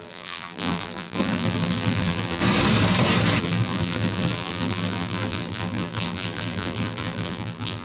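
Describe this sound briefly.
Water running and pouring into a sink as a plastic coolant expansion tank is emptied and rinsed of soapy water and rice: two long stretches of steady rushing water with a break between them.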